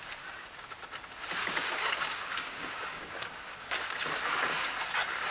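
Handling noise of a car radio's plastic wiring-harness connector and loose wires being pushed into the back of a head unit: soft rustling with small plastic clicks, starting about one and a half seconds in, with a couple of sharper clicks near the end.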